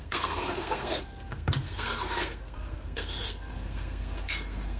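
Soft brioche dough being scraped out of a stainless-steel mixer bowl with a dough scraper into a plastic bowl: a series of rubbing, scraping strokes with a couple of light knocks.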